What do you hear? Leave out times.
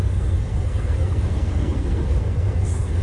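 Norfolk Southern intermodal freight train rolling past: a steady low rumble of cars and wheels on the rails.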